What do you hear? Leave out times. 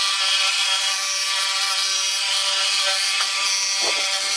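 Jigsaw cutting a plastic fascia board along the profile shape of the roofing panels, running steadily at one speed.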